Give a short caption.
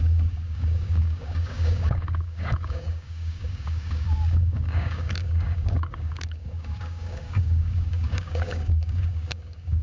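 Wind buffeting a boom-mounted action camera's microphone on a fast-sailing Formula 18 catamaran, a loud steady rumble.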